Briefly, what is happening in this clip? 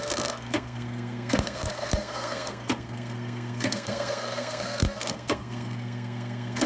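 Sheet-metal patch being welded in with a run of short crackling tack welds over a steady electrical hum.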